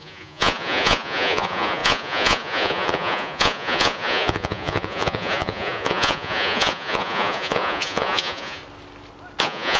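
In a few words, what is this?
pistol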